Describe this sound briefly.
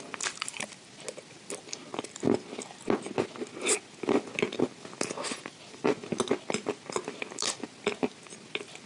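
Close-miked biting and chewing of crumbly shortbread with chocolate paste: irregular sharp crunches and crackles, with softer wet chewing between them.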